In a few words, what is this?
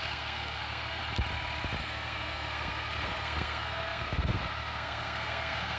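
tractor engine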